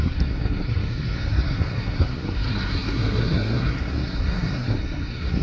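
Honda CRF250 Rally's single-cylinder engine running at road speed, with wind rushing over the microphone.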